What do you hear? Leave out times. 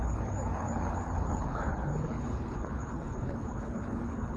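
Roadside outdoor ambience: a steady low rumble of road traffic with a continuous high-pitched insect trill over it.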